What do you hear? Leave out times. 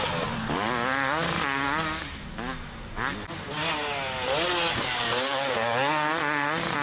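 Dirt bike engine revving hard under a riding rider, its pitch climbing and dropping again and again as the throttle is worked.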